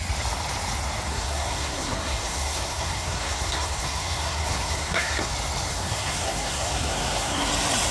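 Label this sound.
frying food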